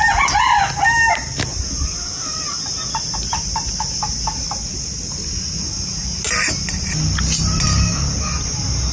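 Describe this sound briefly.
Farmyard chickens.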